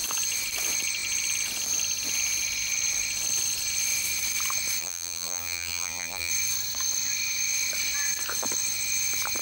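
Insects calling in the background: several steady high-pitched trills at different pitches, and a lower insect chirping in repeated stretches about a second long. Faint scattered clicks and rustles.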